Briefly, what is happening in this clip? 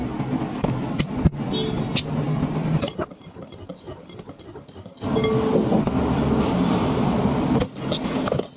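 Crushed biscuit crumbs scraped and pressed with a silicone spatula, with many small clicks and scrapes.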